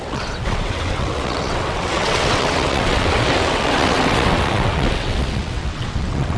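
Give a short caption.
Small ocean waves breaking in the shallows and washing up the sand.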